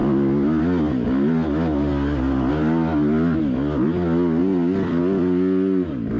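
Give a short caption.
Yamaha dirt bike engine revving hard under throttle on a steep loose hill climb, its pitch rising and falling over and over as the rear wheel digs for grip.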